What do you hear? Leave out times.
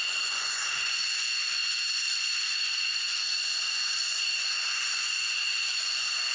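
Belgian F-16's Pratt & Whitney F100 turbofan at taxi power: a steady, high-pitched, multi-tone whine.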